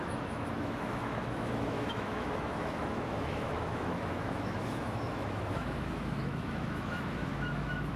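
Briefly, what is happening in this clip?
City street traffic: engines and tyres of passing cars and a minibus.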